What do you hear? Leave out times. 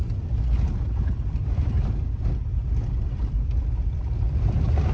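Vehicle driving on a rough gravel road, heard from inside the cabin: a steady low rumble of engine and tyres with a few sharp knocks and rattles.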